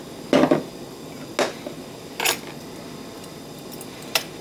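Kitchen-counter handling knocks: a glass oil bottle set down and metal chopsticks picked up off a bamboo cutting board. The loudest knock, with a short rattle, comes about half a second in, a second sharp knock about a second later, then a softer one and a small click near the end.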